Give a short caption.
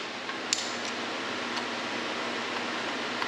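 Air chuck and hose being handled at the keg after filling.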